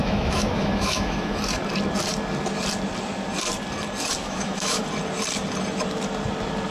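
Light clicks and scrapes of wooden slabs and a hooked hand tool being handled, about one short click every second or less, over a faint steady hum.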